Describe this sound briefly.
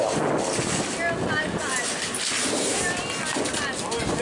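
Voices of players and spectators at a softball game: scattered chatter and shouts.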